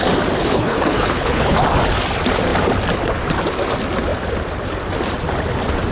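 Sea water washing and sloshing against a sandstone rock shelf, with wind on the microphone: a steady wash of noise.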